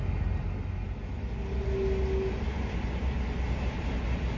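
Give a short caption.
Kenworth W900 semi-truck driving in traffic: a steady engine drone with road noise.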